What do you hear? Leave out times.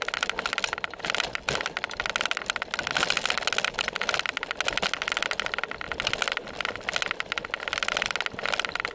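Cyclocross bike ridden fast over bumpy grass, heard from a seat-mounted camera: constant rapid rattling and knocking from the bike and camera mount, with tyre and wind noise and a steady high tone underneath.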